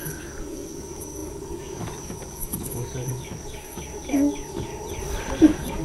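Distant howler monkeys roaring, a faint low rumbling chorus that swells and fades, over a steady high insect trill.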